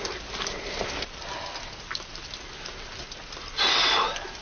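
Rain dripping and pattering on a sandstone rock overhang: faint scattered drips over a soft hiss. About three and a half seconds in, a brief rustling noise lasts about half a second.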